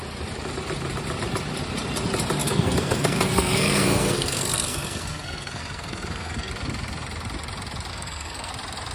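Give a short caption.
Engines of a line of parked farm tractors and other vehicles idling, with a steady low running sound.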